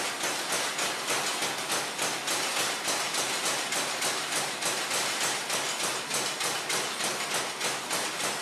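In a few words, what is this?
power hammer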